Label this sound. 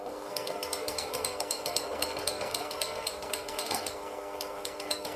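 electric mixer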